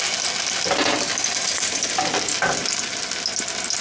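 Oil sizzling and crackling in a frying pan around a tortilla dipped in red chile sauce, just flipped over, with scattered sharper pops.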